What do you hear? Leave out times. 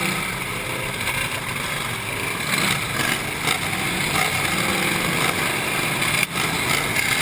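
Outlaw racing lawnmower's engine running at high revs, heard from the driver's seat. The note swells and dips as the throttle is worked around the laps.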